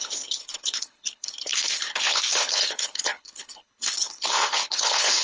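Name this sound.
plastic wrap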